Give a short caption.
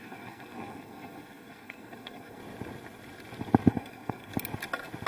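Bicycle ride heard from an action camera: a steady rolling noise with sharp knocks and rattles.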